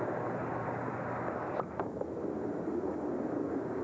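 Bowling ball rolling down a wooden lane with a steady rumble, over the noise of a busy bowling alley, with a sharp knock about two seconds in.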